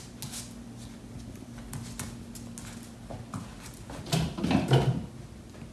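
Yorkshire terrier puppy playing among her toys: scattered light taps and scuffles, with a louder, rougher scuffle about four and a half seconds in, over a faint steady hum.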